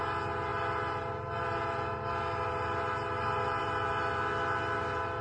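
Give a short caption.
Locomotive multi-chime air horn on CSX 9553 blowing a series of long blasts with brief breaks.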